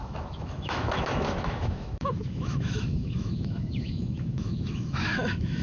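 Wind rumbling on the microphone, with footsteps and a few sharp knocks on a steel grating walkway.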